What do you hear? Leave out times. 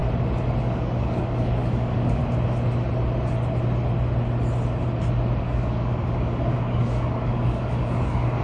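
Interior running noise of a Taiwan High Speed Rail train carriage: a steady low hum under an even rumble, with faint scattered ticks.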